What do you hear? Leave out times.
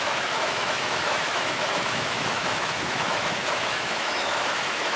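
Heavy rain falling steadily, mixed with the distant, steady noise of an Airbus A330's jet engines as it taxis at low power.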